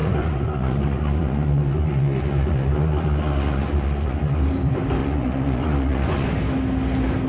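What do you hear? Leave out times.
Schindler Ag Be 4/6 articulated tram running on its rails, heard from on board.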